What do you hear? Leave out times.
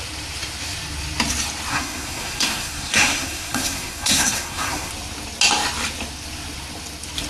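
Plastic spatula stirring cubed potatoes in a nonstick pot.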